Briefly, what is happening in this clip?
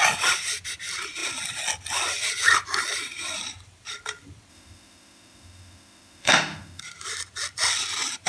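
Hard object scraping and rubbing across the underside of a glazed ceramic tile, most likely a magnet being slid about to pull the magnetic glaze into spikes.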